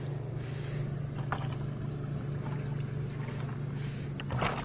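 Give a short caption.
Splashing in river shallows as a plastic bucket is dunked and worked through the water to scoop up a small hooked threadfin salmon, with short sharp splashes.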